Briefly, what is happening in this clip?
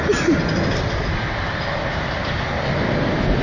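Steady rushing wind over the microphone of a camera riding on a Slingshot bungee-launch capsule as it swings and bounces in the air.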